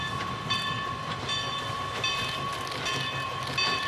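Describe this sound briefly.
Everett Railroad No. 11, a 2-6-0 steam locomotive, working past with a steady beat of exhaust chuffs.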